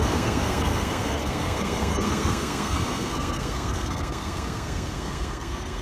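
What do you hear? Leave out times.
Class 150 Sprinter diesel multiple unit pulling out of the station, its underfloor diesel engines running under power with the wheels rumbling on the rails.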